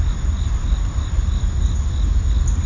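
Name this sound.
insects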